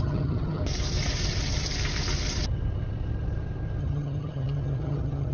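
Fish pieces frying in hot oil in a wok, a loud sizzle that starts about a second in and cuts off abruptly after about two seconds. Under it, and alone afterwards, a steady low engine rumble from the fishing boat.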